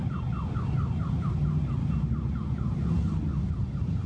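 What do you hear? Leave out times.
A procession of large cruiser and touring motorcycles passing one after another, their engines a continuous low drone.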